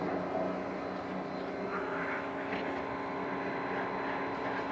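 High-pressure washer running steadily: an even motor drone with a hiss over it.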